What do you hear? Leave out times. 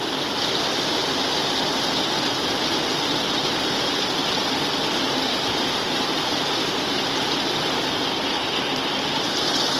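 Heavy tropical rain pouring down, much of it onto corrugated metal roofing, in a loud, steady, unbroken hiss.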